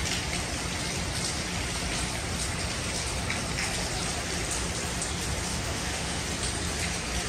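Rain falling steadily: an even hiss with scattered single drops ticking close by on wet paving.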